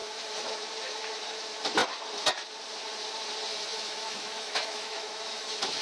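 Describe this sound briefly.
Truck-loading belt conveyor running, its geared electric motor drive giving a steady hum with a high hiss. A few sharp knocks cut through it.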